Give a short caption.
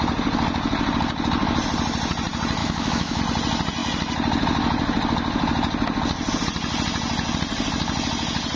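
Stationary diesel engine running steadily, belt-driving a large circular saw that rips a waru wood plank.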